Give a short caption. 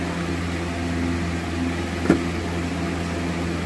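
A steady low mechanical hum, like a motor or fan running.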